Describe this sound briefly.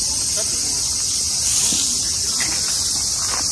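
Steady, high-pitched chorus of summer cicadas in the trees.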